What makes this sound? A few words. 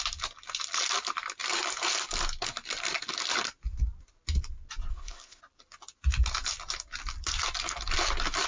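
card pack wrapper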